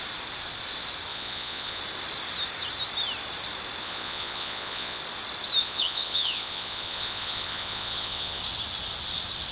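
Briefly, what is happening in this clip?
Steady, high-pitched chorus of field insects such as crickets, slowly getting louder, with short falling chirps scattered through it.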